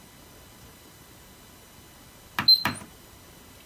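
Miele W1 washing machine control panel: a button pressed about two and a half seconds in, giving a sharp click with a short high beep, then a second click a moment later.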